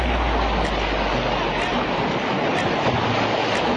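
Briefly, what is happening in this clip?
Rushing whitewater of a river rapid churning and splashing right at the microphone, a steady dense roar.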